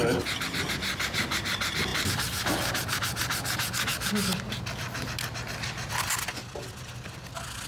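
Solid brass furniture feet being worked by hand to take off machining marks: a metal file scraping along the brass in quick, rhythmic strokes, then the brass blocks rubbed back and forth on sandpaper. A single sharp click comes late on.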